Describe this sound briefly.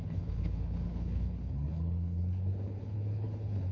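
Alexander Dennis Enviro400 double-decker bus's diesel engine, heard from inside the passenger saloon, pulling through its Voith automatic gearbox.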